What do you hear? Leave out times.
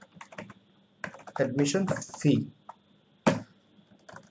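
Typing on a computer keyboard: a run of quick, irregular key clicks with short pauses between bursts.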